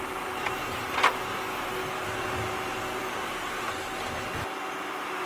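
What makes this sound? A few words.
street ambience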